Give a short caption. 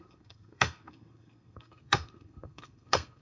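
Machete chopping into the trunk of a young durian tree to top it.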